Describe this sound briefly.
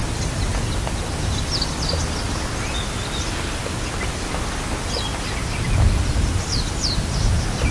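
Ambient nature soundscape: birds chirping over a steady background hiss, with low rumbling swells.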